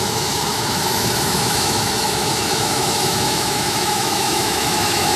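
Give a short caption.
Claas Lexion 600 combine harvester working a grain crop: its engine and threshing machinery run steadily under load as the header cuts standing grain.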